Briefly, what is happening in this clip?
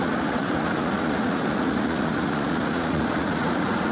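Gwangju Metro Line 1 subway train running through a tunnel: a steady rolling noise from wheels and track.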